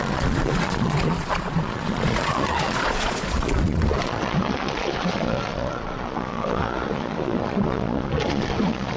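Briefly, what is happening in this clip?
Wind buffeting the microphone over the wash of the sea, an uneven rumbling noise that swells and fades.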